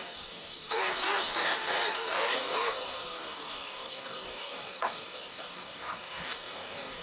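A small child imitating a chainsaw with his voice: a run of pulsing buzzes that rise and fall like an engine being revved, trailing off into a falling note. A single sharp click follows about four and a half seconds in.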